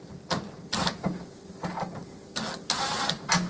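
Cordless 3/8-inch impact driver driving stainless steel hex-drive screws through a fibreglass seat pod's side: a string of short trigger bursts, with the longest and loudest run of hammering about two and a half seconds in.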